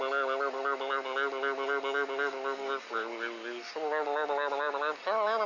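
A man humming long held notes with his mouth closed around a cheek swab, stepping between a few pitches, each note with a quick regular wobble.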